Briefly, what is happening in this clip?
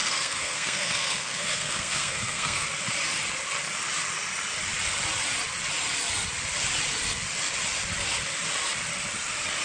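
Angle grinder with a sanding disc sanding a knotty wood blank as it spins on a wood lathe: a steady hissing rush of abrasive on wood over the motors' run.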